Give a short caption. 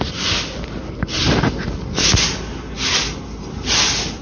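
Long-handled broom sweeping loose straw and husk across a cattle-shed floor.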